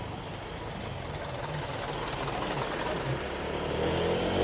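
Motorcycle engine running steadily at low road speed. About four seconds in, a second motorcycle's engine comes in close alongside and grows louder.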